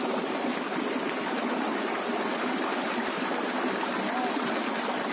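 Shallow stream flowing over rock slabs and stones: a steady, even rush of water.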